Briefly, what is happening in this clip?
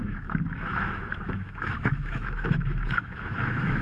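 Wind buffeting a microphone fixed on the nose of a stand-up paddleboard, with whitewater rushing and splashing along the board as it rides a breaking wave.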